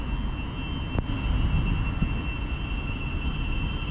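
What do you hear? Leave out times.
Thameslink Class 700 (Siemens Desiro City) electric multiple unit pulling out and running slowly, its traction equipment giving a steady high whine of several tones over the low rumble of wheels on track, growing a little louder later on as the train comes nearer.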